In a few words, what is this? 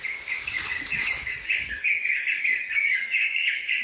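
animal call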